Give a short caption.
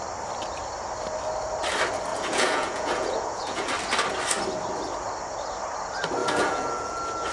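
Galvanized sheet-metal Best Nest Box panels being handled and fitted together by hand: irregular metallic clanks, clicks and rattles, some in quick clusters. A steady high chorus of insects runs underneath.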